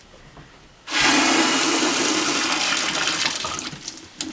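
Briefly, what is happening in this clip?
Water gushing from a just-opened valve into a plastic bucket as freshly pressure-tested copper supply lines are drained by gravity.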